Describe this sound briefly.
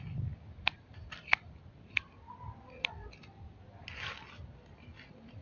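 Dry fallen leaves crackling in sharp, irregular snaps as a small kitten shifts and paws among them.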